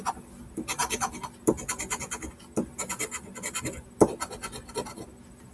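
A scratch-off lottery ticket being scratched: quick runs of short scraping strokes with brief pauses between the runs.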